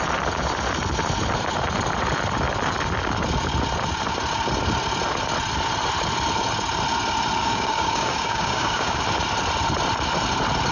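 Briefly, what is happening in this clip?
Truck engine idling, with a steady whine over it.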